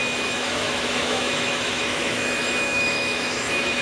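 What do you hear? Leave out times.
Leaf blower running steadily with a constant whine, blowing rainwater off wet asphalt, while squeegees and push brooms rub over the pavement.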